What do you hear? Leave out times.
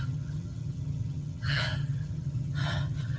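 A person breathing hard.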